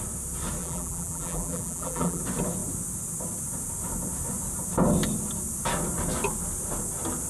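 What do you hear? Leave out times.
Handling noise from working fan-motor wires with pliers against the sheet-metal cabinet of an air-conditioner condenser unit.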